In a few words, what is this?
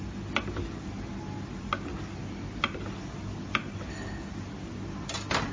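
knife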